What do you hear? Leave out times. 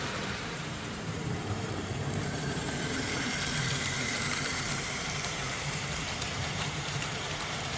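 Vintage Märklin H0 model trains running on metal M track: a steady running noise of motors and wheels on the rails.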